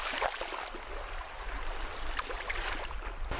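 Water lapping and splashing against a moving boat's hull in small irregular splashes, over a low steady rumble.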